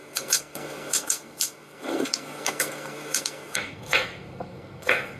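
Kitchen knife chopping fresh ginger on a plastic cutting board: about a dozen sharp, irregularly spaced knocks of the blade against the board.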